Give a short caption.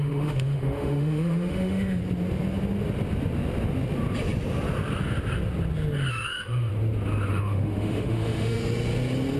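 Toyota Celica GT-Four's turbocharged four-cylinder engine pulling the car along, its note climbing and dropping again over and over as it accelerates and eases off, picked up from a camera on the car's front wing.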